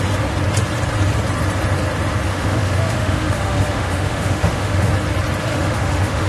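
Tomato sauce simmering in a frying pan, bubbling and lightly crackling, over a steady low hum.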